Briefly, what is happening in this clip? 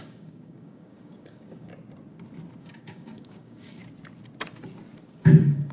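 Wooden lottery drum turned by hand.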